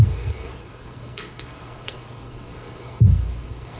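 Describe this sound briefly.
Table knife clicking and knocking against a glass mustard jar and plate as mustard is spread on canapés: a dozen or so sharp clicks at irregular intervals, several with a dull knock.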